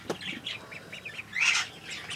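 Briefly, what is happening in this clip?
Grey cockatiel and other birds giving short, high chirps and whistles on and off.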